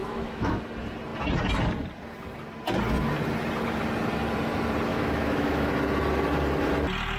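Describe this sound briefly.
Diesel engine of heavy farm equipment running steadily, with a scatter of sharp knocks and clanks.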